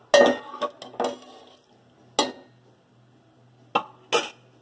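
Steel ladle and pans clanking against a pressure cooker on the stove: about seven sharp metal knocks at uneven intervals, a cluster in the first second and more near the end.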